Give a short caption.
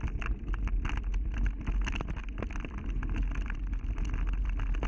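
Heavy wind rumble on the microphone with frequent rattles and knocks, from a camera jolting along a bumpy dirt trail at speed.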